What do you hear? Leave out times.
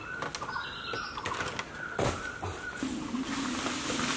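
Green bamboo poles being handled and knocked against the bamboo frame.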